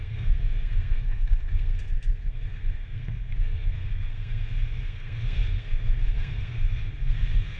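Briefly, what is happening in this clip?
Wind buffeting the microphone of a helmet-mounted camera on a downhill mountain bike run at speed, over a steady rumble of the bike rolling and rattling on the dirt trail, with occasional knocks from bumps.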